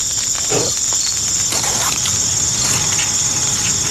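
Crickets chirring in a faint, steady, high-pitched drone, with a few faint ticks.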